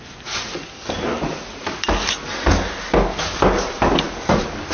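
Footsteps climbing wooden stairs: a steady series of thuds about every half second, starting about one and a half seconds in after a single sharp click.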